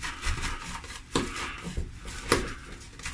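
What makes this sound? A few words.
shaving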